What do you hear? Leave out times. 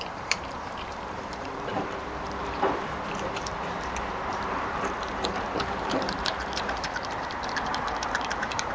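Labrador puppy chewing a raw chicken leg.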